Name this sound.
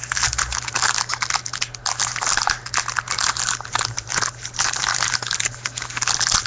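card pack wrapper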